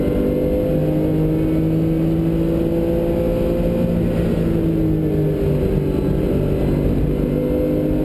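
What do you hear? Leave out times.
Porsche race car's engine heard from inside the cabin under hard acceleration. Its pitch climbs through each gear and drops sharply at the upshifts.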